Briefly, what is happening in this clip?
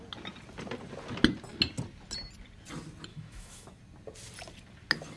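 Cutlery and china clinking on a table: forks and spoons tapping against plates in a few scattered light clicks.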